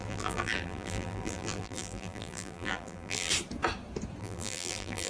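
A person slurping noodles: three loud, noisy slurps in the second half, with one sharp click between the first two.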